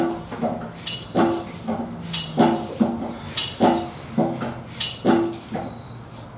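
Manual hydraulic pallet jack handle being pumped to raise a heavy load: a metallic clank with a short ring on each stroke, about one stroke every second and a quarter, with a lighter knock between strokes. The strokes stop about five and a half seconds in, as the jack's ram nears full extension.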